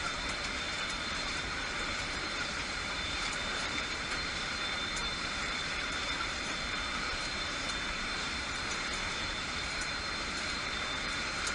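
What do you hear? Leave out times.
Steady drone of a military transport aircraft's engines and rushing air, heard from inside the cabin at the open rear ramp, with a faint high whine held throughout.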